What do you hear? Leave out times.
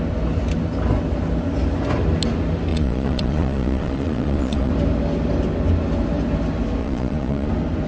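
Heavy excavator diesel engine running steadily with an even low hum, with a few faint clicks over it.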